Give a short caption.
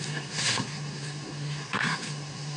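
Scattered metallic clicks and taps of small screws and a screwdriver being handled on a speaker baffle.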